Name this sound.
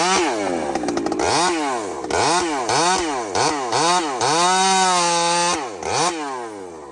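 chainsaw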